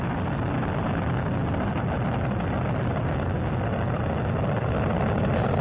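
Space Shuttle Endeavour's solid rocket boosters and three main engines firing during ascent: a steady, deep rumbling noise that swells slightly near the end.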